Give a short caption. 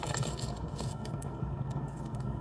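Handling of foil trading cards and their packaging: a few light clicks and taps.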